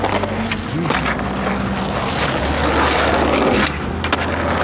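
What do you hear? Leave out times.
Skateboard wheels rolling on hard ground.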